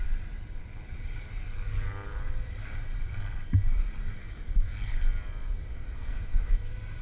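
Wind rumbling on the microphone, over the faint whine and blade swish of a Gaui X3 electric RC helicopter in flight, which swells twice as it moves about. A brief knock about three and a half seconds in.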